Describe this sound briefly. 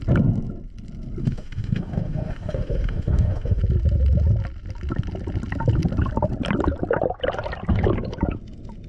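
Underwater sound picked up by a diver's camera: a continuous low water rush and gurgling, with irregular knocks and clicks from the diver moving and handling gear.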